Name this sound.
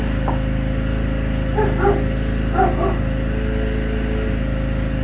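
hum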